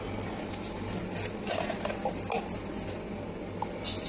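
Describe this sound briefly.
Plastic being handled: scattered light clicks, taps and rustles from a cut plastic bottle and a plastic bottle cap, with a few short squeaks, over a faint steady hum.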